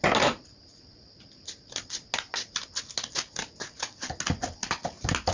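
Scissors cutting through sheets of paper: a run of short snips that starts about one and a half seconds in and comes faster near the end, with a brief rustle of paper just after the start.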